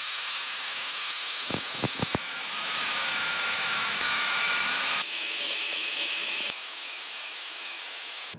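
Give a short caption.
Angle grinder cutting thin stainless steel sheet.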